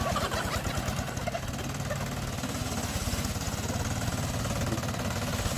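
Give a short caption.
Single-cylinder diesel engine of a walk-behind hand tractor running steadily with a fast, even chugging beat as it drags a disc plough through paddy mud.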